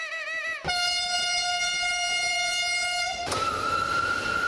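Railway air horns in a run of abruptly cut clips. A warbling horn note gives way about a second in to a long steady single-note blast. At about three and a half seconds that cuts to a higher-pitched horn over the rumble of a passing train.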